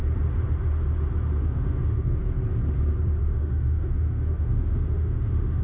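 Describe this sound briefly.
An Audi car being driven at a steady pace: an even, low engine and road rumble with no rise or fall in revs.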